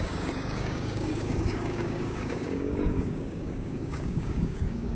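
A motor engine idling steadily, a low, even hum under outdoor noise.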